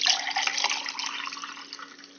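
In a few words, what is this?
pouring liquid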